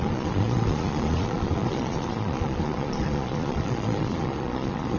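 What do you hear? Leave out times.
Steady low hum and hiss of room noise, with a few faint soft clicks from hands mixing and eating rice on metal plates.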